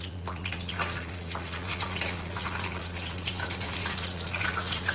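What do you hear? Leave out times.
Cumin seeds sizzling and crackling in hot ghee in a steel kadhai as they roast for a tempering, with a spatula stirring through them and occasional sharp clicks. A steady low hum runs underneath.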